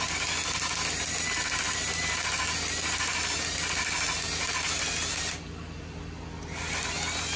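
Cordless drill running a reciprocating valve-lapping tool, lapping a new valve into its seat in lapping compound on a 1973 Triumph Spitfire cylinder head: a steady whir with the valve turning back and forth. It stops for about a second just past halfway, then starts again.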